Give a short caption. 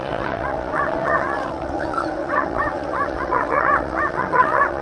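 Alaska husky puppies yipping and squealing in quick, short, rising-and-falling calls, over and over, as they play-fight.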